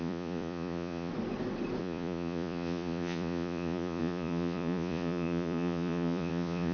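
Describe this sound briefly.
Rake of coaches hauled by a Class 12 diesel shunter rolling slowly past, a steady rumble of engine and wheels that grows gradually louder.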